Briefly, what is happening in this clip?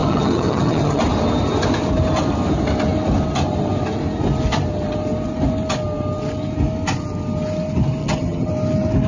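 Heavy diesel farm machinery running steadily under load during harvest, with a low engine hum.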